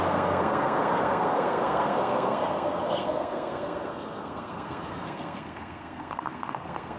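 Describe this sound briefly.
Pickup truck driving away on a paved road, its engine and tyre noise fading steadily into the distance.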